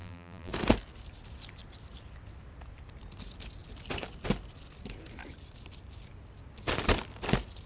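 Mute swans feeding at the ditch bank, their bills working at plants and water: four short, sharp noises, one about half a second in, one midway and two close together near the end.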